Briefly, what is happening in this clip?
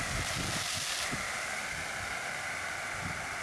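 A 21-gallon compressed air foam system (CAFS) discharging foam through a hose nozzle: a steady rushing hiss with a high tone running through it, and wind buffeting the microphone at times.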